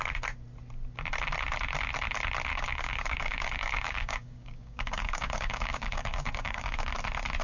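Fast typing on a Yunzii AL66 CNC-aluminium mechanical keyboard with Outemu Milk linear switches and Cherry-profile PBT keycaps. The keystrokes come as a dense stream, broken by two short pauses: one about half a second in and one just past the four-second mark.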